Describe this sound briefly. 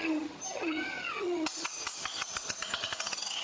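Babble Ball talking pet toy playing its sound clips: three pitched calls, each sliding steeply down in pitch.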